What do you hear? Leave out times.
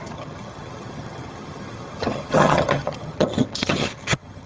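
Handling noise: irregular clicks, knocks and rustling as plastic equipment cases and power cables are moved about, coming in short bunches rather than as any steady machine sound.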